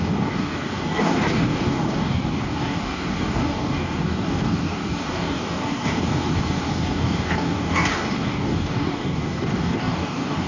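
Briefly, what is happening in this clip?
Top-station machinery of a detachable Doppelmayr-Garaventa Telemix combination lift running with gondola cabins only: a steady hum and rumble of the drive and rollers.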